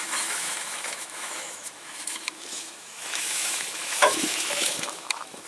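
Scratchy rustling in two spells as a ring spanner is worked on the Panhard rod mounting nut from underneath, with a few sharp metallic clicks and knocks of the spanner on the nut.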